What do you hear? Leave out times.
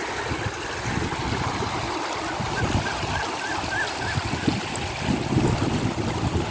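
Floodwater rushing across fields and over flattened grass: a steady wash of water noise, with irregular low rumbles.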